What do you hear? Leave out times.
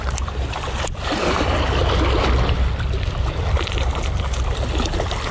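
Sea water lapping and trickling at the shore, with a steady low wind rumble on the microphone.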